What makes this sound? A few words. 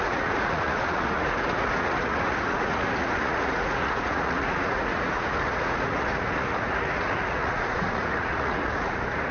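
applause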